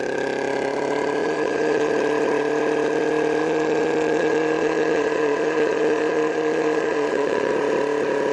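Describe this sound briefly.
Enjomor 36cc four-cylinder, dual-overhead-cam model engine running.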